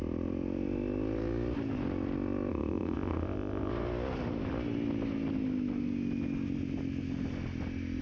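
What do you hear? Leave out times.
Honda CRF250L's single-cylinder four-stroke engine pulling away and accelerating on the road.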